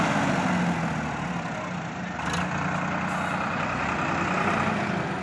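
Tractor's diesel engine running steadily under heavy load while it tows a truck stuck in mud by a rope, with a brief sharp click about halfway through.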